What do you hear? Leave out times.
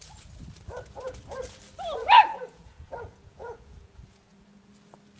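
Kelpie pups yapping: a quick run of about seven short, high barks.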